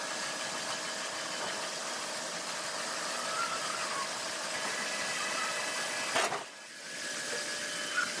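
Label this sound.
sawmill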